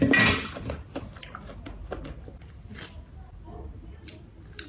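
Close-up eating sounds: one loud wet mouth sound about half a second in as a piece of shellfish is eaten, then faint chewing and a few small clicks and crackles as a cooked shrimp is pulled apart by hand.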